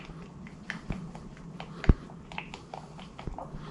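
A stirring stick scraping and tapping inside a plastic mixing cup as liquid resin is mixed by hand: faint, irregular scrapes and clicks, with one sharper knock about two seconds in.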